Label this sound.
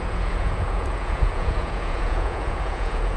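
wind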